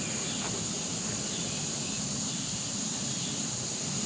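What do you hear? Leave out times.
Steady chorus of insects: a high drone with a fine pulsing texture that holds throughout. A few faint clicks sound now and then.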